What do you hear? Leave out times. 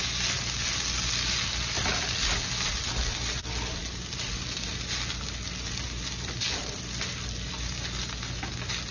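Noodles and vegetables sizzling in a hot wok as they are stir-fried and tossed with a spatula: a steady frying hiss, with a few light taps and scrapes of the spatula against the pan.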